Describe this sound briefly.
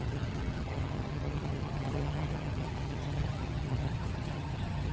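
Low, steady rumble of a car idling and creeping in a traffic queue, heard from inside the cabin.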